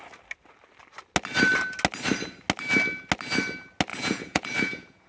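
AR-15-pattern carbine fired in a steady string of about seven shots, roughly one every two-thirds of a second, starting about one and a half seconds in. Each shot is followed by the ring of a struck steel target.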